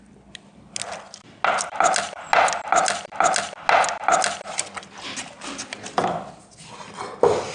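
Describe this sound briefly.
Wooden spoon beating sugar and raw eggs into thick cooked tapioca in a copper saucepan. The spoon knocks and scrapes against the pan.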